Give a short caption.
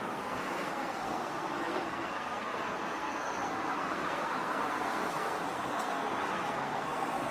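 City road traffic: cars and a truck driving past, a steady wash of tyre and engine noise.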